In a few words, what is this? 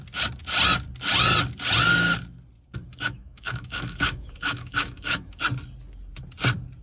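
impact driver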